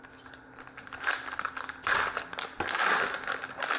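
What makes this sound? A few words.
card wrapper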